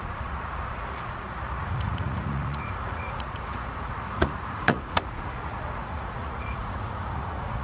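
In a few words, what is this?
car door lock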